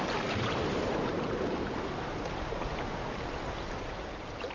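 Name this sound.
water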